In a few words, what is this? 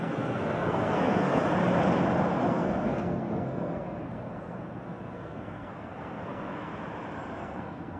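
traffic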